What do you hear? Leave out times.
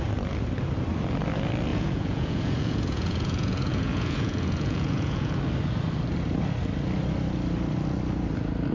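Dirt bike and ATV engines running and revving as the riders ride in a group, the pitch rising and falling with the throttle.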